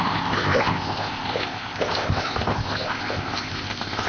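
Lake water sloshing and lapping around a man wading in the shallows with a landing net, with a few short splashes, over a steady low hum.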